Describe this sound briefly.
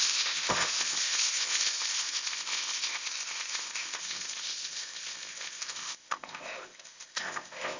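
Bacon, tater tots and eggs sizzling in a skillet, with a spatula stirring and scraping the pan, clicking against it throughout.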